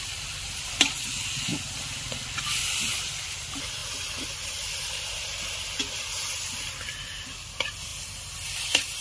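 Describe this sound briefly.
Marinated chicken lollipops deep-frying in hot oil: a steady sizzle, with a few sharp taps scattered through.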